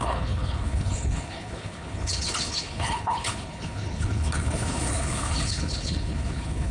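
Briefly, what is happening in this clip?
Split firewood logs knocking against each other and against the metal fire pit's rod grate as they are stacked by hand.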